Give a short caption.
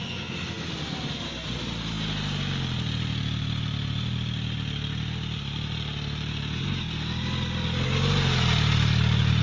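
Suzuki GSX-S1000 inline-four engine through a Bodis GPC-RSII slip-on exhaust.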